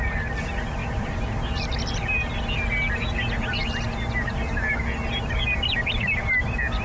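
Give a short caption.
Grassland ambience of many short, high chirping calls overlapping throughout, over a steady low hum.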